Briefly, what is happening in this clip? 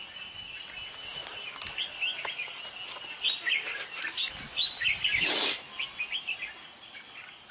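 Red-whiskered bulbuls chirping and singing in quick, short phrases over a steady high-pitched tone.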